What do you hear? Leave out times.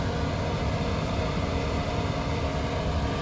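Steady hum of running machinery with several unchanging tones.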